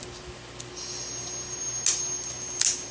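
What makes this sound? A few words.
cosmetic jar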